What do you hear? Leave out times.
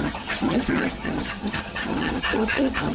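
Four-week-old Corgi puppies moving about a pen: scattered clicks and scuffles of small paws and claws on mats.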